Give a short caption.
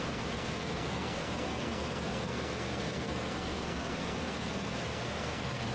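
Water-damage drying equipment running steadily: a Phoenix R175 dehumidifier and air-mover fans blowing, an even rush of air over a low hum.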